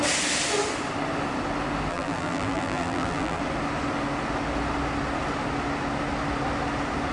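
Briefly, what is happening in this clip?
Fire engine's diesel engine idling.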